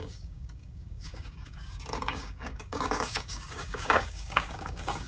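A page of a large hardcover picture book being turned: faint paper rustling and sliding, with a couple of sharper flicks about four seconds in.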